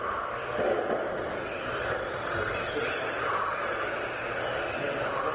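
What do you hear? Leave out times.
Electric RC touring cars whirring around a carpet track in a reverberant hall.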